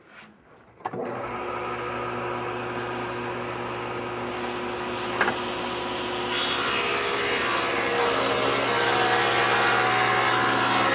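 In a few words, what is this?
table saw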